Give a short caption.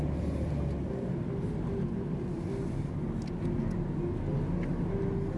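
Steady road noise heard from inside a moving car: a low rumble of tyres and engine.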